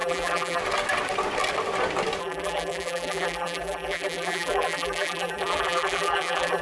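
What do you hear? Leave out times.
Foster steam traction engine No. 3452 on the move: a rapid, even mechanical clatter from its engine and gearing over a steady tone. It grows louder as the engine nears and passes close.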